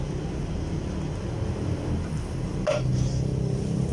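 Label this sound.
screen printing press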